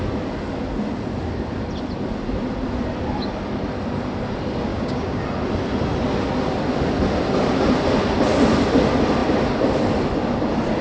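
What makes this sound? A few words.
car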